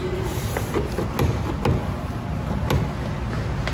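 Three sharp clicks against a low steady hum, the first two close together and the third about a second later.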